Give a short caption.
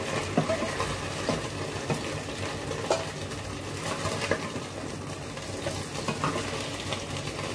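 Pork spare ribs sizzling as they fry in a stainless steel wok.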